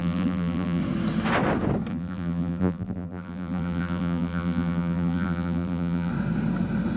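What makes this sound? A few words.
backhoe engine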